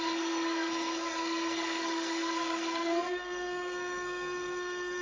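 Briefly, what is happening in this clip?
Hydraulic press pump motor running under load as the ram bears down on a safety boot.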